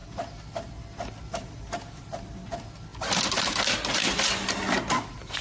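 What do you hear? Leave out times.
A small desktop printer working.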